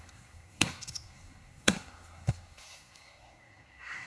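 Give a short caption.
Chopping.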